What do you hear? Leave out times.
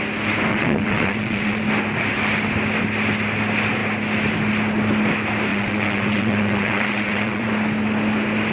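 Speedboat under way, its engine droning at a steady pitch beneath the constant rush of water and wind on the microphone.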